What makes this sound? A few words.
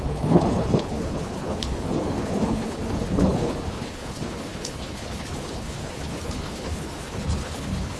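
rain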